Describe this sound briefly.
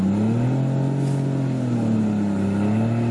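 Off-road 4x4's engine revving under load as the truck climbs out of a mud-filled trench.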